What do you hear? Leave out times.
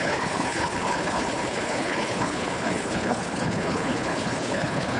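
Class 56 diesel-electric locomotive passing close by with a freight train, its Ruston-Paxman 16-cylinder engine running steadily.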